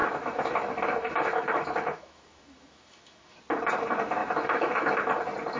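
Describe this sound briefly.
Water bubbling in the base of a hookah (nargile) as the smoker draws through the hose.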